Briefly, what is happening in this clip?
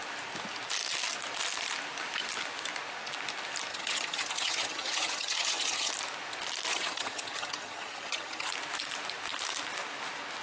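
Thin clear plastic bag of small toy parts crinkling and rustling in several bursts as it is handled and cut open with scissors.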